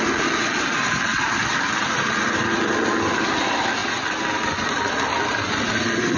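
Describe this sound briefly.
Bachmann HO-scale Thomas tank engine model running along the track.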